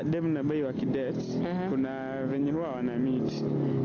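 People talking: continuous speech.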